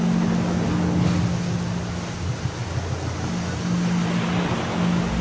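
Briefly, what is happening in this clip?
Ocean surf rushing and washing, with a steady low drone held underneath.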